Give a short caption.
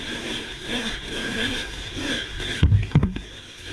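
Dirt bike engine being ridden along a rough trail, its revs rising and falling again and again with the throttle.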